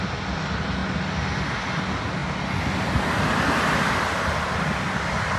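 Jet airliner's engines running as the aircraft taxis and turns, heard as a steady whooshing hum over a low rumble. The engine noise grows louder from about two and a half seconds in.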